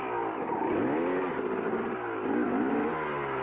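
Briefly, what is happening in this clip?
Enduro dirt bike engine revving up and down over and over.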